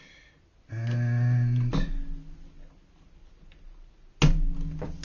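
A man hums a steady low "hmm" for about a second, then again briefly near the end, with a few sharp clicks of plastic LEGO pieces being pressed together.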